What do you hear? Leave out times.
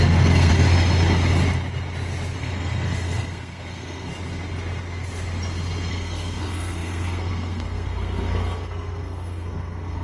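A VIA Rail diesel-hauled passenger train passing close by at speed.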